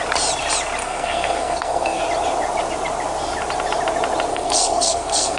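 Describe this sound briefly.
Wild birds chirping and calling in dry bush over a steady background drone.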